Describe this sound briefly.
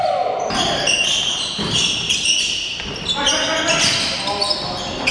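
Indoor basketball game: sneakers squeaking on the hardwood court and the ball bouncing.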